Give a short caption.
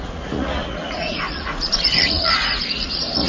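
Wild birds calling around a garden bird table.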